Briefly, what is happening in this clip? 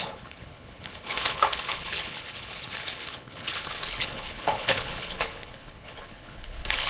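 Dry twigs and brush rustling and crunching in several bursts as they are piled onto a small wood fire in a stainless steel folding fire pit.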